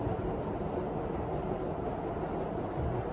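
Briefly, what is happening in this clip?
R68-series subway train running at speed through a tunnel: a steady rumble of wheels on rail and traction motors.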